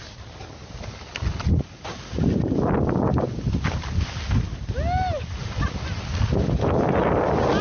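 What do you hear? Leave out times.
Skis scraping and hissing over snow during a downhill run, with wind buffeting the microphone, swelling louder in several turns.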